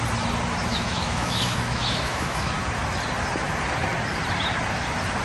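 Outdoor background ambience: a steady low hum with faint, short high chirps now and then.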